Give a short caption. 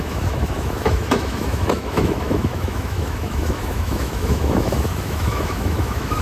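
Wind buffeting the microphone over the steady low rumble of a moving passenger train, with irregular clicks and knocks of the wheels running over the track.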